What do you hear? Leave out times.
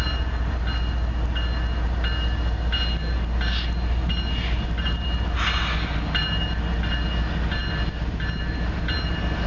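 Union Pacific diesel locomotives approaching with a steady low engine rumble, while a locomotive bell rings with steady, evenly spaced strokes.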